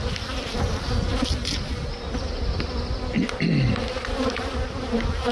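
Honeybees buzzing around an open hive in a steady hum. About three and a half seconds in, a louder buzz drops in pitch as a bee flies close past. A few light clicks come from the wooden frame being handled.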